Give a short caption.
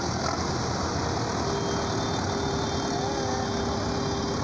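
Diesel engines of several farm tractors running as they drive slowly past close by, a loud, even engine noise.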